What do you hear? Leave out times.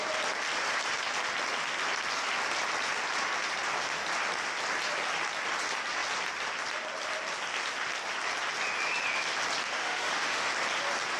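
Large audience applauding steadily after a tango piece has ended.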